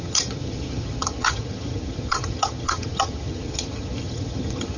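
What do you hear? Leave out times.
Toothpick gloves tapping a small shot glass with a handle.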